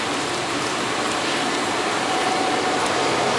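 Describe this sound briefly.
Steady background hum and hiss of air-handling or ventilation noise in a workshop, with a faint steady tone. There are no distinct clicks from the wire nuts being twisted on.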